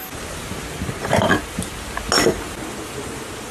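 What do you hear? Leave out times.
Irregular clinks and knocks of steel hand tools and metal parts being handled on a workbench while a rusty pump is taken apart, with a socket wrench working on the impeller nut.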